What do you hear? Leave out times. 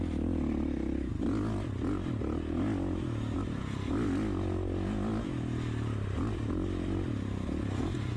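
KTM 450 dirt bike's single-cylinder four-stroke engine running under load on a rocky climb, the throttle opening and closing, with rocks and the bike's chassis clattering and scraping.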